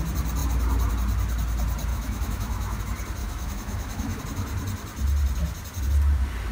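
Graphite pencil scratching across drawing paper in repeated shading strokes, laying in tone, over a low rumble. A single sharp click near the end.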